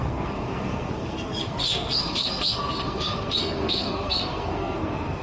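A small bird calling a quick run of about ten sharp, high chirps, each dipping slightly in pitch, at roughly three a second for about three seconds, over a low steady background rumble.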